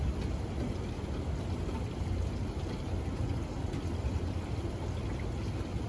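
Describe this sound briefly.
Steady rain falling on a wet wooden deck and lawn, a continuous even hiss with scattered drop ticks, under a low, shifting rumble of wind.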